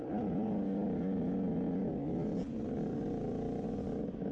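A 125cc motocross bike's engine running at a steady, fairly high rev. Its note dips sharply for a moment right at the start and then holds level while the bike is down in the dirt after a fall.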